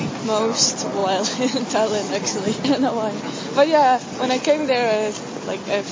Baltijaam market reflections
conversation history and trajectory of Baltijaam market